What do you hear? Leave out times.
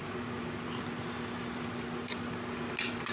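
Wet eating sounds from boiled crawfish being sucked and eaten off the fingers.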